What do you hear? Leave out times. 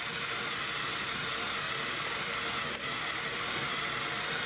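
Electric motor turning a 3D-printed compost shredder's roller cutters with the hopper empty, running steadily.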